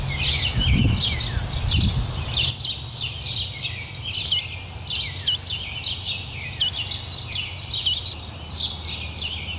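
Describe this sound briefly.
Small songbirds chirping and twittering rapidly and continuously.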